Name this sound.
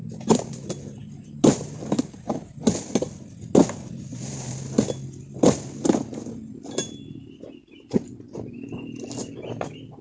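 harvesting chisel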